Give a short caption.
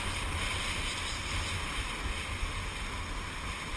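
Wind rushing over a GoPro action camera's microphone during a fast ski-slope descent, with a steady rumble and the hiss of sliding over packed, groomed snow.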